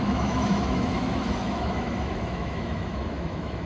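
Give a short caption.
A tram running along street tracks: a steady rumble of wheels and running gear on the rails.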